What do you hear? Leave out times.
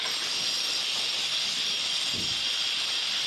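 Steady hiss.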